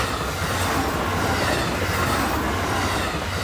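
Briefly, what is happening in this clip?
Electric train passing close by, its wheels clacking in a steady rhythm over the rail joints.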